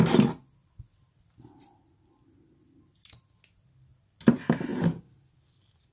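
Side cutters snipping pieces off green heat-shrink tubing at a workbench, with two louder cuts about half a second in and about four and a half seconds in, and light taps and clicks of handling between.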